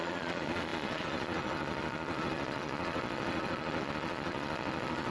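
Wood-Mizer LT40 band sawmill's engine running steadily with a fine, even pulse while the saw head travels back along the track between cuts.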